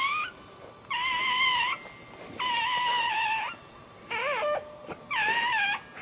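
Newborn dachshund puppy crying: a run of repeated high, wavering squeals, each under about a second, with short gaps between them.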